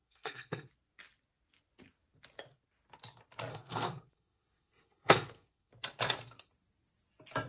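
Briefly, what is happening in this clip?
Parallel bar clamps being unscrewed and taken off a glued-up padauk blank: an irregular string of clicks, rattles and knocks from the clamp handles, jaws, steel bars and wood.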